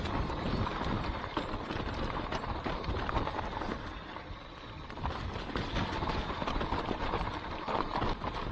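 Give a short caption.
Mountain bike riding fast down a rough trail of stones and dead leaves: a dense, continuous rattle of tyres and bike knocking over rocks, with wind buffeting the camera's microphone.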